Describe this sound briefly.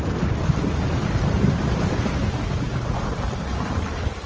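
A car's front wheel ploughing through a shallow river ford, water splashing and spraying against the bodywork over the low sound of the engine running, with wind on the microphone.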